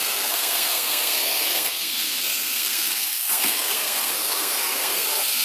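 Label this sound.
carpet cleaner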